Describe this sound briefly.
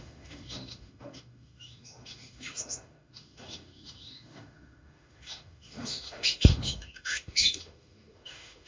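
Fischer's lovebirds chirping in short, high, scattered squeaks.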